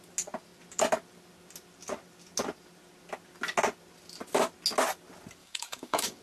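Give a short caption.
Clicks and clacks of primed empty 12-gauge hulls and a Hatfield SS12 single-shot break-action shotgun being handled.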